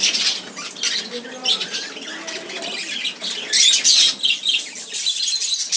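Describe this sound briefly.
Aviary flock of budgerigars and cockatiels chirping and chattering continuously in a dense, high-pitched din.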